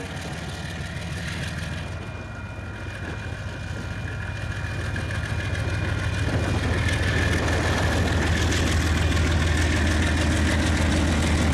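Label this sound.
freight train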